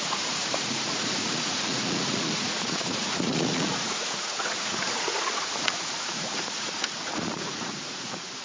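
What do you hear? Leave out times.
Wind buffeting the microphone over choppy water lapping and splashing around an inflatable boat.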